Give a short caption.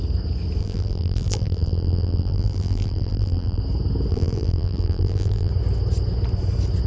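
Steady insect chorus: a few unbroken high-pitched drones at different pitches over a low rumble, with a few faint, scattered taps.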